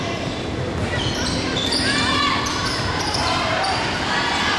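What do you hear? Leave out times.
Basketball game sounds echoing in a gym hall: the ball bouncing, footsteps and spectators' voices.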